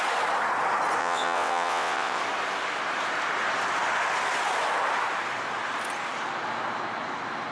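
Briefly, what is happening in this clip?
Freight train led by two EMD diesel locomotives approaching and passing.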